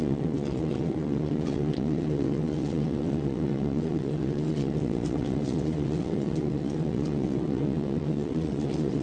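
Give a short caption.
Steady low drone inside the cabin of an Airbus A321-200 airliner in cruise: engine and airflow noise heard from a seat by the wing.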